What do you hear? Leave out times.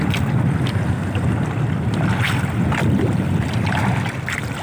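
Sea water slapping and splashing irregularly against the hull of an outrigger fishing boat, with wind buffeting the microphone.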